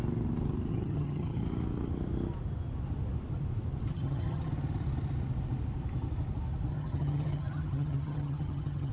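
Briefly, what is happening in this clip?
Motorcycle engine running at a steady cruise under way through town traffic, with road and wind noise.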